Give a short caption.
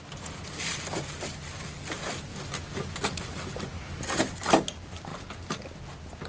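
Small wood fire crackling faintly in a folding steel camp stove, mixed with the clatter of dry sticks being handled and pushed into its side feed opening. Irregular clicks and snaps.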